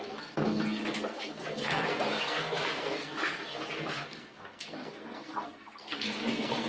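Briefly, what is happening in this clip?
Water pouring from a tap in a thin stream into a plastic basin of detergent powder, splashing and churning up suds.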